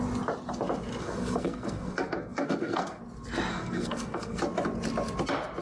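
Metal parts and hand tools clicking, knocking and scraping in irregular, uneven taps while an engine mount is worked into place under the car.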